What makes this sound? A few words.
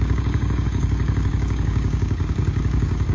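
motorcycle engine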